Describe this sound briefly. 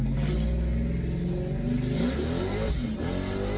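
Modified Ram race truck's V8 engine idling steadily.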